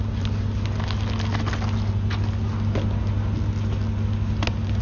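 Steady low machine hum, with scattered light clicks and crackles from clear plastic popcorn tubs being handled.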